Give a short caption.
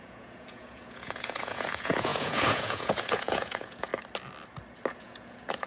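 Homemade paradichlorobenzene moth bar crushed and crumbled between the fingers.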